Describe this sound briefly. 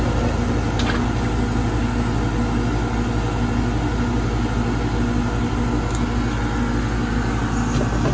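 A steady low mechanical drone with a constant pitched hum, unchanging throughout, with a few faint light ticks.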